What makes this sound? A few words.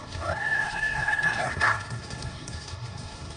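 coyote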